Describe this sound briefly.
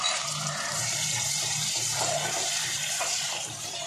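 Chopped tomatoes and fried onions sizzling in hot oil in an aluminium pan, with a metal spoon scraping and clinking against the pan as they are stirred. A steady low hum runs underneath.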